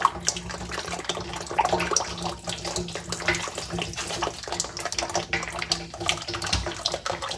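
Motor oil pouring from the opened drain of a racecar's dry sump oil tank, spattering in several streams over the trailing arm and splashing into a funnel below: a continuous, irregular pattering splash, over a faint steady low hum.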